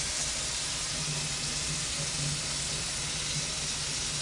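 Kitchen tap running steadily into a stainless steel sink, the stream breaking over hands and freshly cleaned puffer fish being rinsed under it.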